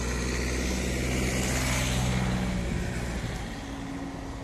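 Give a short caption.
A car driving past close by.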